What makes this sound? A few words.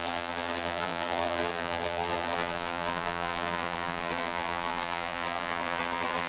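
rain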